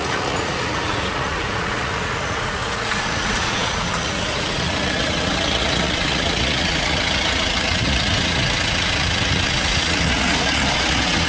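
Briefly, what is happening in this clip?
A motor vehicle's engine running steadily.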